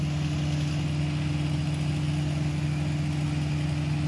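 An engine idling, a constant steady hum with no change in speed.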